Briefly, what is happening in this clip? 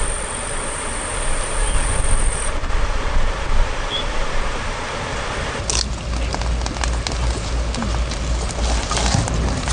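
Shoreline ambience: water lapping under a low rumble.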